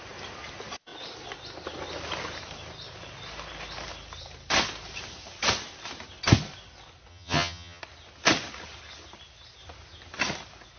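Rustling, then six sharp strikes, mostly about a second apart, with a longer pause before the last one.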